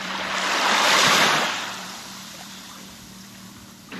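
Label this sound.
whoosh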